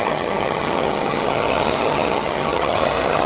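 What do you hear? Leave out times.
Handheld butane blowtorch on a gas canister, its flame hissing steadily as it sears slabs of pork belly.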